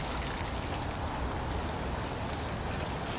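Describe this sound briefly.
Steady rain falling on wet paving, mixed with the splashing of a running fountain, with a few close drop ticks.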